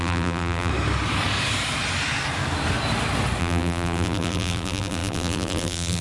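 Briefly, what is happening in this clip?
Car engines and exhausts running loudly as sports cars drive out of a parking lot, with a deep, steady rumble.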